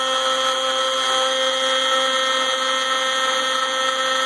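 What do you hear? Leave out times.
Router spindle on a MillRight Mega V CNC machine running at its lowest speed setting, dry-milling an aluminum plate without coolant: a steady high-pitched whine mixed with cutting noise.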